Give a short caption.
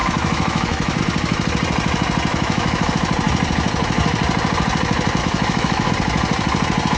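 Small single-cylinder petrol engine driving a portable water pump on a wheeled cart, running steadily with a rapid, even putter while it pumps water out of a pond.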